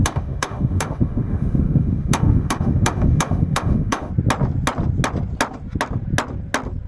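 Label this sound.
knocking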